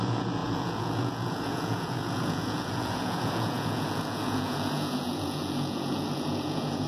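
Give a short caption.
A pack of racing go-karts running laps, several small engines blending into one steady, continuous engine sound.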